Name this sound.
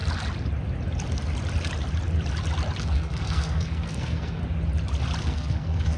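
waves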